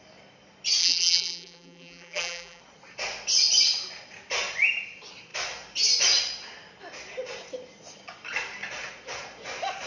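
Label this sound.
lovebird chick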